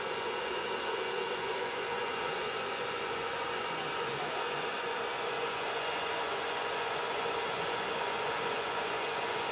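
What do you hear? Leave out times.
Hair dryer blowing steadily on a wet toy poodle's coat: an even rushing hum throughout, with a couple of brief faint clicks.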